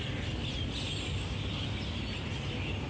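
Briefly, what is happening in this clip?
Dense, continuous high chirping of many birds over a steady low rumble.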